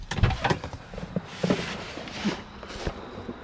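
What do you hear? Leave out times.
Car door opened, with clicks, knocks and rustling as someone climbs out.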